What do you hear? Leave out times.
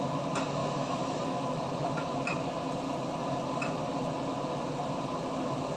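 Steady fan-like hum of kitchen ventilation, with occasional light knocks and scrapes of a wooden spatula against a frying pan as food is stirred.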